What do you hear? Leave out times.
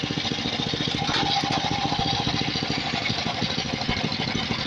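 Small engine on a homemade scrap-built tractor running steadily at idle, with a rapid, even knocking beat as it turns its V-belt pulley.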